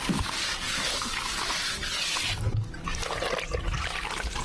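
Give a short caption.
A metal blade scraping thick algae off the underside of a painted boat hull: a loud, rough, irregular scraping.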